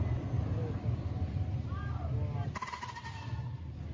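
Top Spin amusement ride moving its empty gondola: a steady low rumble, with a short, sharp high creak from the ageing ride's metalwork a little under three seconds in.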